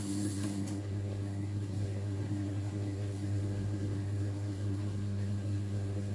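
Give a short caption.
Old washing machine running steadily, its motor giving a strong low hum.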